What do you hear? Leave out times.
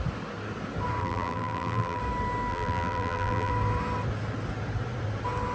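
Small electric RC truck running, with a steady high whine that cuts out and comes back a few times over a low hum.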